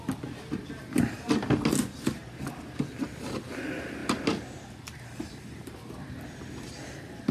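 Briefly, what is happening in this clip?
Hard plastic parts of a Keurig K-Compact single-serve coffee maker being handled and unpacked.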